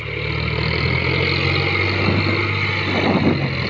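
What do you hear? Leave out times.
John Deere tractor's diesel engine running under load as the front loader drives up and raises a bucket of sand.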